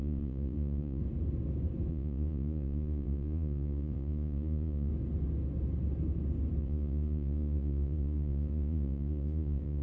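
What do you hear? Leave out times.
Steady jet engine and airflow noise in the cabin of an Airbus A320-family airliner climbing after take-off: a loud low rumble.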